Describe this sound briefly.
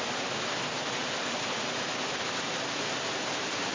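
The Rhine in flood pouring through an open weir gate and churning into white water below: a steady, loud rush of water that does not change.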